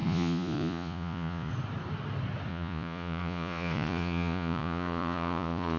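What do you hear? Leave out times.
Motor vehicle engines running steadily under a constant rushing noise.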